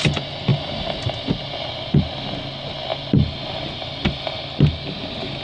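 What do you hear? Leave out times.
A few heavy thumps and lighter knocks of footsteps on a boat's deck, heard from inside the cabin over a steady low hum.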